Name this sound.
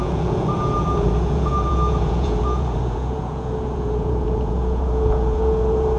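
skid steer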